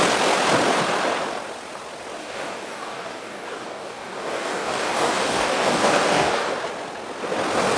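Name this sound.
waves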